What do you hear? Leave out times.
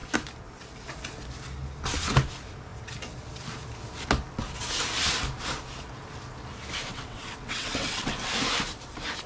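Lengths of fabric being handled and packed back into a box: rustling, with a handful of sharp knocks and thumps, over a low steady hum.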